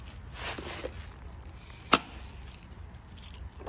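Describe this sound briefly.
Small metal keys on a ring jangling and clicking against the brass locks of a wooden toy dollhouse, with its little wooden doors knocking open and shut. The result is a scatter of sharp clicks at irregular intervals.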